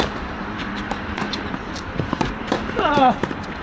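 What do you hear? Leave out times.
Tennis balls struck by rackets in doubles play.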